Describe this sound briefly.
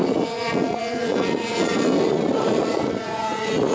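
Irvine 53 two-stroke nitro glow engine of an RC Sbach 342 aerobatic model plane running in flight overhead.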